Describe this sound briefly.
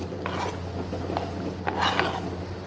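Paneer cubes being slid off a plate into thick simmering gravy in a steel pan and stirred in with a spoon: soft clinks, scrapes and wet plops.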